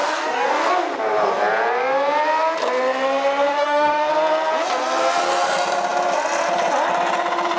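Sport motorcycles launching off a drag strip start line and accelerating hard at full throttle. The engine pitch climbs, drops at each upshift (about one and a half seconds in and again about four and a half seconds in), then holds high.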